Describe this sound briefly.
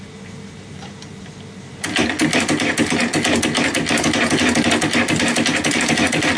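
A c.1947 Essex miniature chain-stitch sewing machine, hand-cranked, clattering rapidly and evenly as it stitches fabric.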